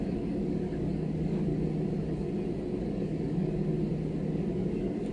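Steady low rumble and hum of an airliner's cabin with the jet engines at idle, the plane waiting to take off.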